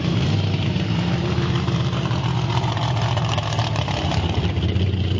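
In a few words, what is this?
truck engine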